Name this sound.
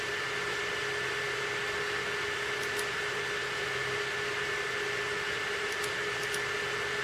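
room tone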